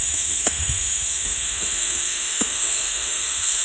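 Steady, high-pitched chorus of cicadas, with low wind rumble on the microphone and a few faint knocks.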